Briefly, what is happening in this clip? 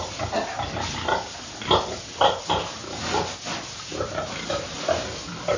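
A group of pigs grunting and oinking irregularly.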